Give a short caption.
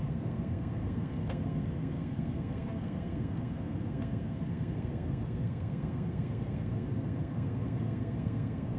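Jet airliner cabin noise on descent: the steady rumble of the turbofan engines and airflow, with a few faint steady engine tones.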